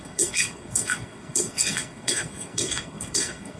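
Eating sounds: a run of short, soft clicks and smacks, about two to three a second, from chewing and a spoon and fork working food on a plate, with a brief low hum near the end.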